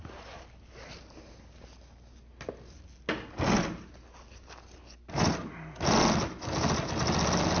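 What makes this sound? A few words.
sewing machine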